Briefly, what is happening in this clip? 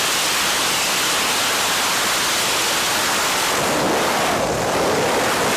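Freefall wind rushing loudly over a skydiver's helmet-camera microphone.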